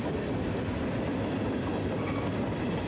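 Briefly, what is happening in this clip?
Freight cars of a mixed manifest train (boxcars, gondolas and covered hoppers) rolling past steadily, their steel wheels clacking over the rails.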